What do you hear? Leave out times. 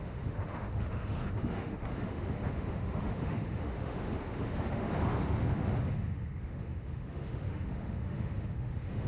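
Wind rushing over an action camera's microphone as a snowboard runs down through snow.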